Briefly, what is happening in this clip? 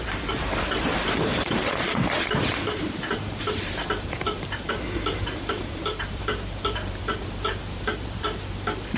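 Georgian bracket clock's pendulum movement ticking, quick and even, with a few louder knocks and rustles among the ticks.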